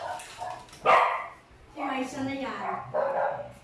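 A dog barking once, sharply, about a second in, with drawn-out whining calls that waver in pitch before and after it.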